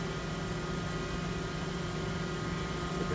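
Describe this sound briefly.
DMG Mori NTX 1000 CNC machine running with a steady mechanical hum and several steady whining tones.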